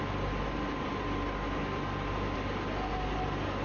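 Madrid Metro Line 10 train standing at the platform with its doors open, giving a steady electrical and ventilation hum with a thin steady tone above it.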